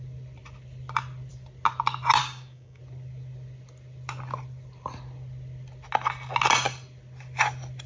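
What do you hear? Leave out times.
Hands handling small plastic toys and packaging: scattered clicks and crinkles, two louder knocks.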